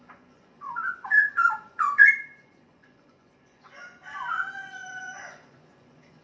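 Male straw-headed bulbul (cucak rowo) singing a short, loud phrase of four or five quick whistled notes swinging up and down. About two seconds later comes a quieter, longer drawn-out call.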